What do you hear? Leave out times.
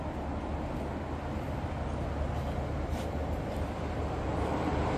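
A car driving.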